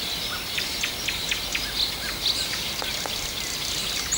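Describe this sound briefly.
Many songbirds singing at once, a dense chorus of short high chirps and calls.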